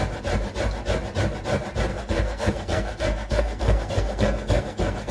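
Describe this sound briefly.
Cocoyams being grated by hand on a metal box grater.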